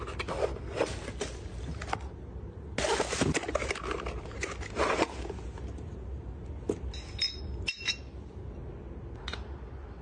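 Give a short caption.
Plastic food packaging crinkling and rustling in bursts as bags are handled and packed into fridge and freezer drawers.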